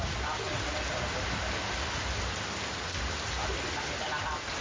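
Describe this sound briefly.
Steady rain falling, with scattered drips from a roof edge.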